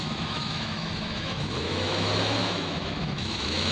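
Monster truck engine running loud as the truck drives across the dirt arena, revving up with rising pitch near the end.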